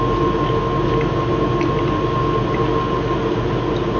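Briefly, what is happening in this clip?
Steady room hum with a thin, constant high whine, and a few faint clicks of a man chewing a crispy breaded, cheese-stuffed fried shrimp with his mouth closed.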